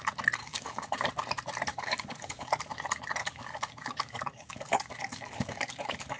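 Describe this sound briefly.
A dog eating soft food of rice, chicken and vegetables from a bowl.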